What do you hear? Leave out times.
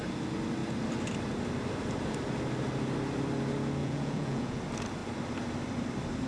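Audi A4 TDI 170's four-cylinder turbodiesel driven hard, heard from inside the cabin: the engine note climbs and drops repeatedly as the car accelerates and slows through the corners, over steady road and wind noise.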